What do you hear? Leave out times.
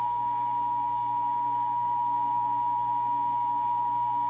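Emergency Alert System SAME header.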